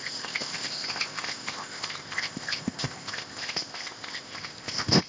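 Irregular light clicks and knocks outdoors over a steady high-pitched whine, with a few faint chirps early on; near the end comes a louder rustle and knock of the phone being handled.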